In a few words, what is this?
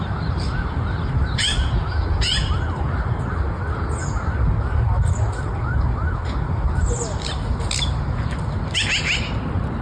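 bird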